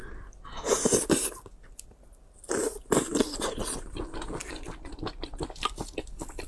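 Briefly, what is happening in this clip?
Close-miked eating sounds of large red shrimp: shells cracked and peeled by hand, with crunching and wet chewing, in a dense string of sharp crackles and clicks.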